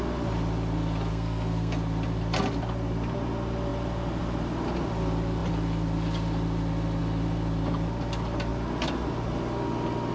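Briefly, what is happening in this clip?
Mini excavator's diesel engine running steadily while it works, its note wavering at times, with a few sharp knocks and clanks over it.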